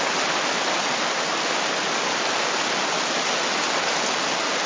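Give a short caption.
Heavy rain pouring down in a steady, even hiss, falling on a tarp shelter overhead and on the wet ground around it.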